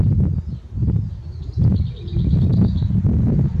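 A small songbird chirping a quick run of repeated high notes about halfway through, over a steady low rumble.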